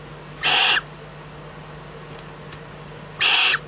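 Eurasian eagle-owl chick giving two short, rasping hisses about half a second in and near the end: the begging call of a young eagle-owl in the nest.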